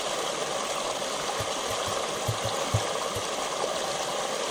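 Small brook cascade: water rushing steadily over and around rocks. Soft, irregular low thumps come in from about one and a half seconds in.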